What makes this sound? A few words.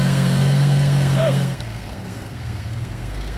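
jeep engine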